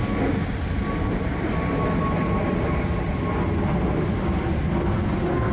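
Wheels of a loaded hand cart rolling over stone paving: a steady, low rumble.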